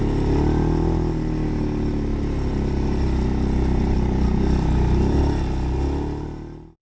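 Segway Snarler AT6L 570cc 4x4 ATV engine running at low, varying speed, its pitch drifting gently up and down. It cuts off abruptly near the end.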